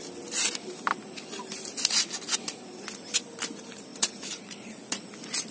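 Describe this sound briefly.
A kitchen knife peeling and cutting a shallot by hand: scattered small clicks, scrapes and the tearing of the papery skin, with no steady rhythm.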